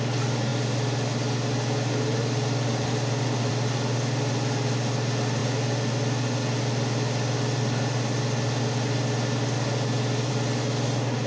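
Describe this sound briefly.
Range hood exhaust fan running with a steady low electric hum.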